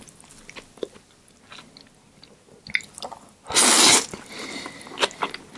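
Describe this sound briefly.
A person chewing a mouthful of noodles in black bean sauce, with many small wet smacks and clicks.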